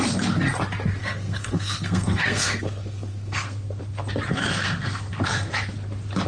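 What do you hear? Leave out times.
Small dogs, Yorkshire terriers and a Maltese, play-fighting.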